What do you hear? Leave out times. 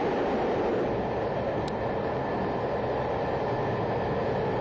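Passenger train running at speed, heard from inside the carriage: a steady, loud rumble and rattle of wheels on track.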